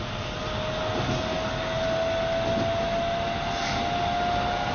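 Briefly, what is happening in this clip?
Shin-Keisei 8900 series electric train with Mitsubishi IGBT VVVF inverter, heard from inside the passenger car. The traction motor whine rises steadily in pitch as the train accelerates, over steady wheel and running noise.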